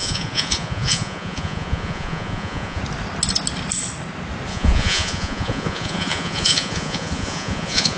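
Hand wrench tightening the upper bolts of a motorcycle's front motor mount: scattered metal clicks and clinks in short bunches, with one dull knock about four and a half seconds in.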